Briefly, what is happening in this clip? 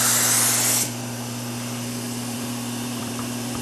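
Fuji Q5 Platinum five-stage HVLP turbine coming up to speed and running with a steady hum.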